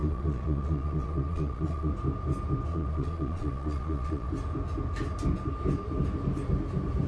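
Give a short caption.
Caterpillar diesel engine of a GE 44-ton switcher locomotive idling, heard from inside the cab: a steady, even low pulsing with a constant high-pitched whine over it.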